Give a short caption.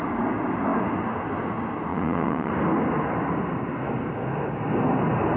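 Jet engine noise of a twin-engine widebody airliner climbing out overhead.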